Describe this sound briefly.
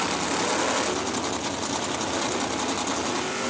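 Drag race car engine running steadily.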